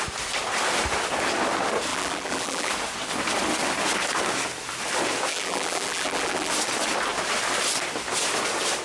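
Scuffle between two men: clothing rustling and bodies knocking against each other as one grapples with the other. The noise swells and fades in waves, with sharp bumps throughout.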